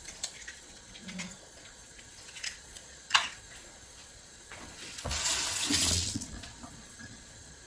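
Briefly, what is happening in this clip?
A few sharp taps and clicks of an eggshell being cracked and emptied into a bowl.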